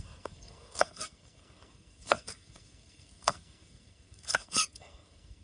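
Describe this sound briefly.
Heavy steel cleaver chopping a root on a round wooden chopping block.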